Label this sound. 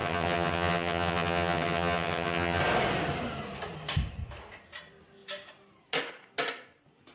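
power tool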